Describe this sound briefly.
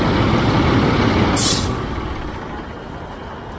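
Fire truck with a steady low rumble.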